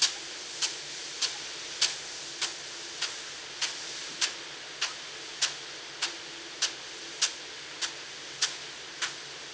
Luttons, UK - crop irrigation sprayer ...
Crop irrigation sprayer ... spraying a potato crop ... a weighted lever pushed out by the water swings back and 'kicks' the nozzle round a notch each time ... recorded using a parabolic reflector ...